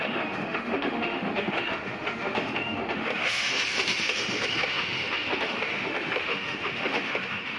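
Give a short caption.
Passenger train coaches passing close by at speed, their wheels clattering over fishplated rail joints in a dense run of clicks over a steady rumble.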